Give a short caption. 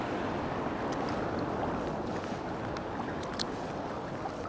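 Water swishing and lapping around a folding sea kayak as it is paddled, with small drips and splashes and some wind on the microphone.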